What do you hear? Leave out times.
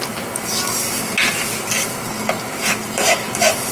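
A plastic spork scraping and clicking against a stainless steel meal tray.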